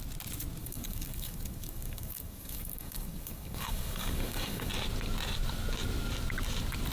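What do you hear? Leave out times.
A fibrous strip of wild kudzu root split apart by hand, giving a few sharp crackles.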